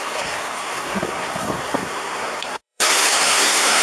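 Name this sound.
ocean waves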